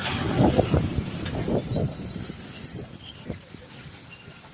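Mack LR garbage truck running, a low steady rumble with irregular bumps. A thin high steady tone joins about one and a half seconds in.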